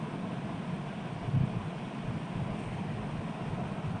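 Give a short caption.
Steady low background hum under faint stirring: a steel ladle working through thick yogurt raita in a clay pot.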